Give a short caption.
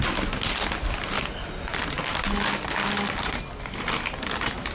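Plastic wrapping crinkling and rustling irregularly as coilovers are handled and pulled out of their bags in a cardboard box.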